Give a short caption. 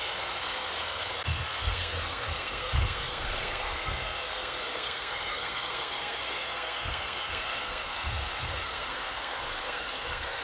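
Hair dryer with a diffuser attachment running steadily, a rushing blow with a thin high whine.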